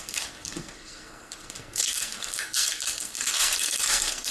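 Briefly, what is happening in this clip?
Foil Upper Deck hockey card packs being torn open and crinkled by hand.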